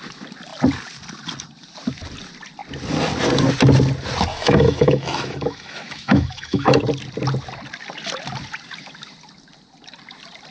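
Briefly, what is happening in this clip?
Handling noise of a caught smooth-hound being unhooked on a plastic sit-on-top fishing kayak: irregular knocks, thumps and rustles against the hull.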